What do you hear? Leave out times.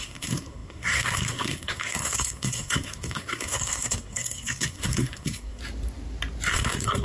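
Bars of dry soap being cut with a blade, giving irregular crisp crackling and crunching as the brittle soap splits, with short pauses between cuts.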